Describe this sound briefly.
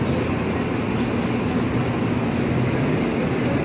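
Steady city street traffic noise: the idling engines of a transit bus and cars sitting in stopped traffic, with a steady low hum under it.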